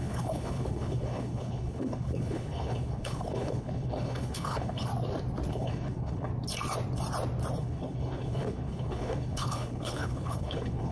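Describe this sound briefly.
Close-miked biting and chewing of refrozen powdery snow ice: irregular sharp crunches and softer chewing.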